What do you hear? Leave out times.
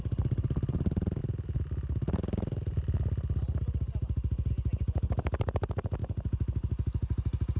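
Yamaha NMAX scooter's single-cylinder four-stroke engine idling through a JVT power pipe aftermarket exhaust, recorded close to the tailpipe: a steady, even run of exhaust pulses.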